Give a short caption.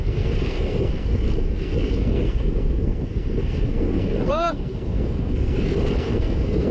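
Wind buffeting the microphone as a steady low rumble, with small waves washing and breaking over the rocks in a pulsing hiss.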